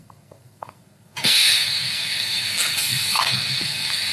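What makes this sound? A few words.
TIG welder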